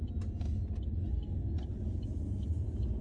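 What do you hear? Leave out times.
Low, steady rumble of a car's engine and tyres heard from inside the moving car.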